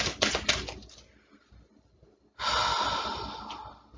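Tarot cards being handled: a quick run of clicks and taps in the first second, then a hiss lasting about a second and a half that starts suddenly and fades away.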